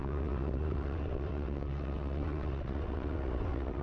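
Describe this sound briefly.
Yamaha Fascino scooter's single-cylinder engine running on the move.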